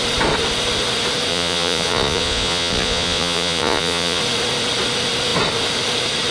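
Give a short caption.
Makera Carvera Air desktop CNC machining an epoxy block on its fourth (rotary) axis.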